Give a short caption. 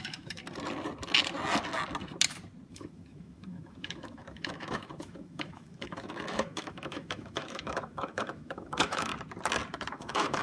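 Orvibo smart wall switch being pushed into its wall box and screwed down with a hand screwdriver: plastic scraping, clicks and the rattle of metal screws, in two busy spells.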